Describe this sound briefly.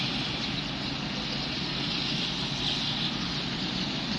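Distant diesel locomotive engine running, heard across open ground as a steady low rumble.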